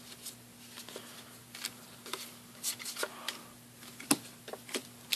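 Trading cards being handled and flipped through by hand: faint sliding rustles and a scattering of light clicks as the cards are sorted, over a low steady hum.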